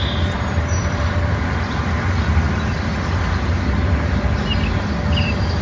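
Outdoor ambience: a steady low rumble with a few short bird chirps, a couple near the start and several more from about four seconds in.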